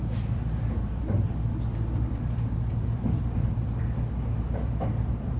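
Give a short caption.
Cabin noise inside an E657-series limited express electric train pulling out of the station: a steady low rumble from the running gear and wheels, with a few light knocks scattered through it.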